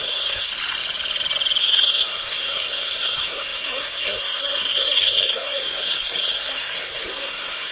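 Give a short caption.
Night-time chorus of animal calls.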